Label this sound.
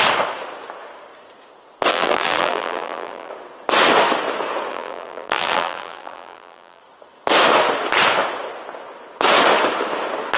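fireworks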